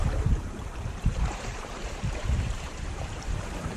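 Wind buffeting the microphone in uneven low gusts, over a steady wash of small waves on the sea.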